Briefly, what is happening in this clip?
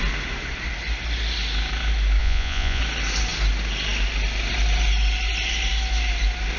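Motor vehicle engines running, with a steady deep rumble underneath and a few faint engine tones rising and falling.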